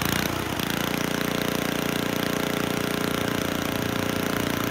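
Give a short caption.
After a brief total silence, a steady motor-like drone fades in and holds at a constant pitch.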